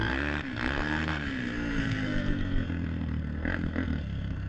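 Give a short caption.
Dirt bike engine heard from the rider's helmet, revving up and dropping back over and over as the bike accelerates and shifts, with bursts of wind noise rushing over the microphone.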